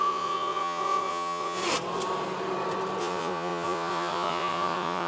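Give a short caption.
Ryobi 40-volt Vac Attack cordless leaf vacuum and mulcher spinning up and running with a steady whine while it sucks up leaves, with occasional sharp clicks.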